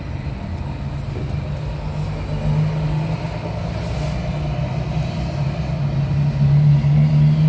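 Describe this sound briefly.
Low, steady engine rumble of a motor vehicle.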